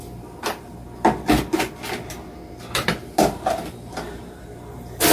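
Kitchen handling sounds: a string of light clicks and knocks from plastic containers, lids and meat being moved about while meat is salted, then about a second of rustling, hissing noise near the end.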